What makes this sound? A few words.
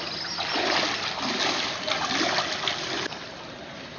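water splashing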